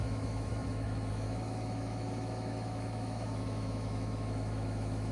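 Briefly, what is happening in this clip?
Mini excavator's diesel engine running steadily while its hydraulics lift and carry a load of pavers in a band clamp.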